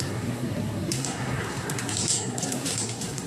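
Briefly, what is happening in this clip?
Crinkling and rustling of plastic packaging and a bubble mailer as a microphone boom arm is unpacked, with scattered small clicks and taps as the table clamp is handled.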